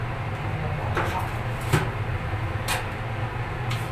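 A few light clicks and knocks, roughly one a second, as trays of a tension-pole corner shower shelf are adjusted and fitted on the pole, over a steady low hum.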